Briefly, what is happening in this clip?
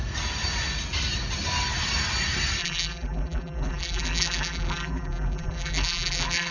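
Loaded hopper cars of a stone freight train rolling steadily past: a continuous low rumble of steel wheels on rail, with high-pitched wheel squeal coming and going.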